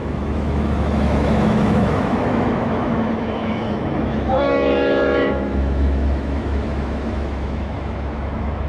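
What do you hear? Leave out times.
Approaching freight train hauled by G-class diesel locomotives: a low diesel rumble slowly growing louder.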